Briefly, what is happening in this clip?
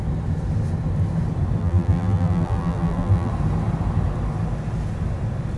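Car driving slowly, its engine and tyre noise heard from inside the cabin as a steady low rumble.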